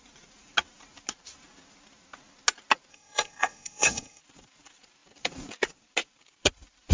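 Scattered sharp plastic clicks and taps from a Sabrent USB 3 hard-drive caddy being pressed shut and handled with a laptop drive inside, a dozen or so irregular clicks with a duller knock near the end.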